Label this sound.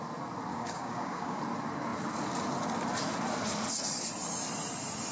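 monkey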